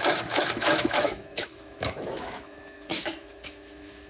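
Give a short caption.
Famas 224 TK shoe-sole sewing machine stitching round a shoe's sole in four fast runs of rapid, even stitches, with short stops between them.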